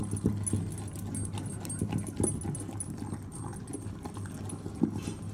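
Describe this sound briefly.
Labradoodle eating soft, sausage-like meat dog food from a stainless-steel-lined bowl: quick, irregular chewing, licking and smacking.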